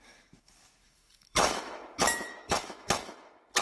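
Semi-automatic pistol firing five shots at an uneven pace, the first about one and a half seconds in, each shot trailing off in a short echo.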